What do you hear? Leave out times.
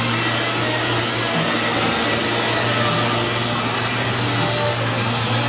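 Rotary buffer with a foam pad running steadily against a truck's painted fender: a constant low motor hum under a broad hiss.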